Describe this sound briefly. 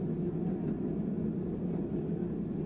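Vintage Melbourne streetcar running along the track: a steady low rumble of the car's wheels on the rails and its running gear.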